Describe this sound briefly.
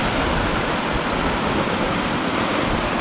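Lake waves washing against a rocky shore, mixed with wind on the microphone: a steady, even rush with no distinct events.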